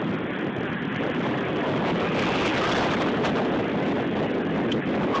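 Loud, steady rush of wind buffeting a phone microphone, mixed with road and traffic noise from a moving vehicle.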